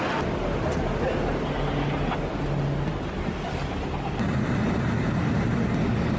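Shuttle bus running on the road, heard from inside: a steady low rumble of engine and road noise that gets louder about four seconds in.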